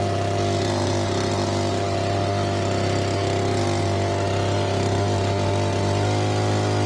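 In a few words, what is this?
outboard motor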